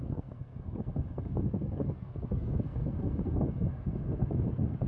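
Wind buffeting the microphone in loud, irregular gusts, a low rumbling noise with rapid uneven thumps.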